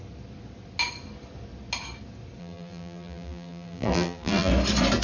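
Two light clinks of kitchenware about a second apart. Near the end comes a loud clatter of metal cutlery against dishes: a fast run of clinks lasting about a second and a half.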